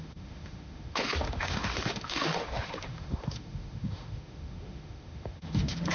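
A largemouth bass let go into the water with a splash about one and a half seconds in, followed by water sloshing and dripping. A steady low hum comes in near the end.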